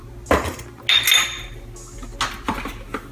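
Kitchen containers being handled on a countertop while measuring dry ingredients: a dull knock, then two sharp ringing clinks about half a second in, followed by lighter taps and clicks.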